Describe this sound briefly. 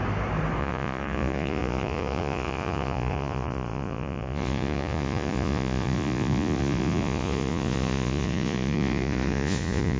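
City bus engines running and pulling away along a busy avenue, over steady road traffic noise from passing cars and buses.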